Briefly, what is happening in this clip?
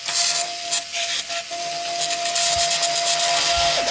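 Electric toothbrush scrubbing a small watch movement bridge with paste on a glass plate: a steady motor whine under a rough rubbing hiss.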